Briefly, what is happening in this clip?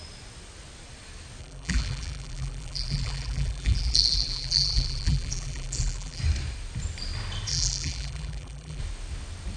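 Basketball bouncing on a hardwood gym floor in irregular thumps, with short high sneaker squeaks and footfalls from players moving on the court.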